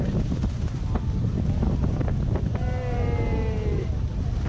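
Wind buffeting the microphone over a steady rush of wind and water. About three seconds in, a person's voice calls out in one long, slightly falling tone for about a second.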